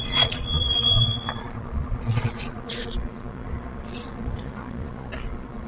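Handling noise from a CRT TV chassis circuit board being turned over on the bench: a sharp click about half a second in and a brief squeaky scrape, then a few light taps.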